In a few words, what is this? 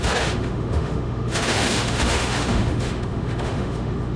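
packaging rustle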